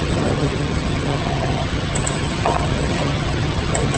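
Computer mouse buttons clicking: a few soft double clicks, a second or two apart, over a faint steady hum.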